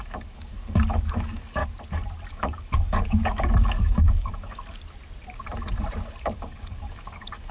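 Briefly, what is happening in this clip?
Kayak moving over choppy open water: small waves lapping and splashing against the hull.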